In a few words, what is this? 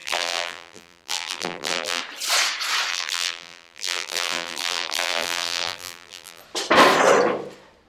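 noise bursts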